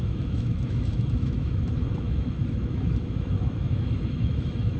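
Steady low rumble of a Tokaido Shinkansen running at speed, heard inside the passenger cabin.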